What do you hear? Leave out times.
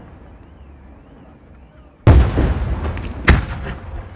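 Aerial firework shells going off with loud bangs.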